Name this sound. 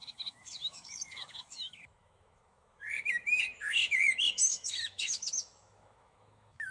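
bird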